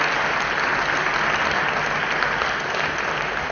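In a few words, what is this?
applause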